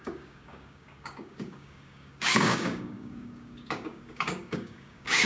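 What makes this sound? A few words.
cordless drill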